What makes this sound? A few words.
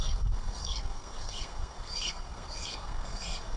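bird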